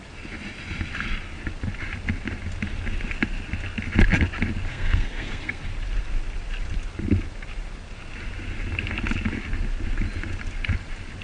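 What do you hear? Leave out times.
Mountain bike riding down a loose-stone dirt trail: tyres crunching over gravel, with the bike knocking and rattling over bumps and wind rumbling on the camera microphone.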